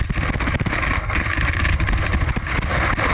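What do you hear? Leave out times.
Skis sliding and scraping over packed snow, picked up by a camera mounted on the ski, with wind rushing over the microphone in a steady rumble and irregular knocks as the skis ride over bumps.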